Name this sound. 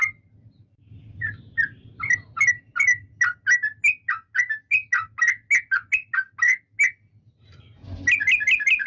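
bulbul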